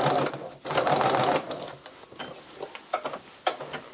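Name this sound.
sewing machine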